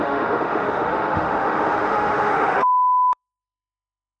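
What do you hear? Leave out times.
Air-cooled Volkswagen Beetle engine accelerating hard.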